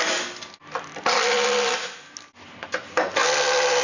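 Cordless power driver with a socket running in three bursts of about a second each, backing out the bolts that hold a wheel balancer's base to its wooden shipping skid.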